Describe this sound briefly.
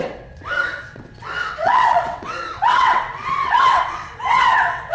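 A woman screaming over and over in a string of short, loud, high shrieks, each falling in pitch.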